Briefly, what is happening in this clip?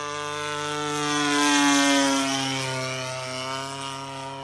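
DLA 32 single-cylinder two-stroke gas engine of a Great Planes Waco radio-controlled biplane running at steady throttle as the plane flies past.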